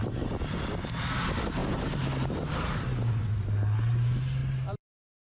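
Off-road SUV engine working hard, its pitch climbing steadily over about four seconds under a rushing noise. The sound cuts off abruptly about five seconds in.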